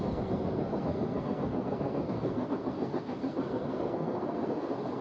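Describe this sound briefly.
Freight cars of a passing manifest train rolling by.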